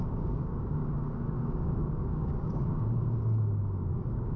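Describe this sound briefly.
Cabin noise of a 10th-generation Honda Civic Si cruising at highway speed: a steady rumble of road and wind noise under a low engine drone that wavers slightly.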